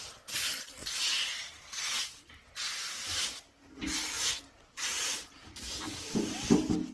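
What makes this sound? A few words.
scraping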